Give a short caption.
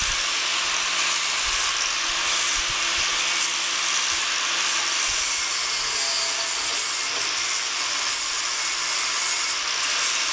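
Electric angle grinder fitted with a flap disc, grinding and smoothing the edges of a metal bracket: a steady motor hum under a loud, dense hiss of the disc against the metal.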